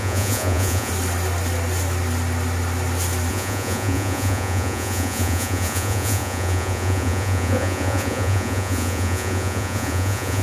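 A steady low hum at an even level, with faint voices murmuring softly in the background.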